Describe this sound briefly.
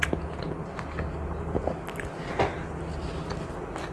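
Close-miked chewing of a bread sandwich: small wet mouth clicks and soft crunches scattered irregularly.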